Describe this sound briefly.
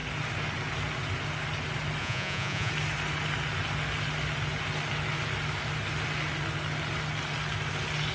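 Tomato slices, onion and garlic sizzling in hot oil in a frying pan, a steady hiss over a constant low hum.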